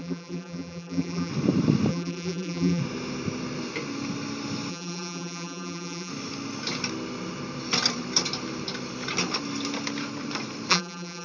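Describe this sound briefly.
Backhoe loader's diesel engine running under hydraulic load while the rear bucket digs a trench.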